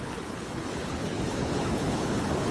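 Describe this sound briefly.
North Sea surf breaking and washing in over a sandy shore, with wind rumbling on the microphone.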